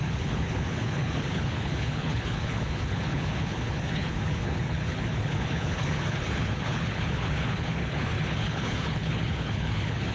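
Steady running noise inside the cabin of a Tohoku Shinkansen Hayabusa train at speed: an even low rumble with a hiss of air and wheels on rail.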